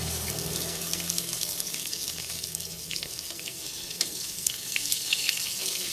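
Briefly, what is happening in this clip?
Whole round scad (galunggong) frying in hot oil in a pan: a steady sizzle.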